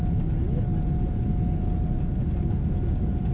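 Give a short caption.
Boeing 777-300 airliner taxiing, heard inside the cabin: a steady low rumble from the engines and the wheels rolling on the taxiway.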